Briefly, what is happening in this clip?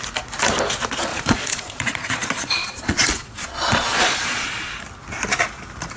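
Cardboard box being opened by hand: the tuck-in lid flap is pulled free and swung open. It gives a string of irregular taps and knocks.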